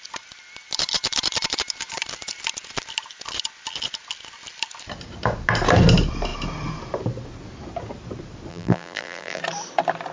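Handling an electric-motorcycle battery module and its case on a wooden workbench: a run of rattling and clinking, then a heavy knock about five and a half seconds in as the case is knocked on to free the module, followed by lighter clicks.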